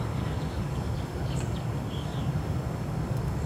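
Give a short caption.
Outdoor ambience: a steady low rumble with faint, scattered bird calls.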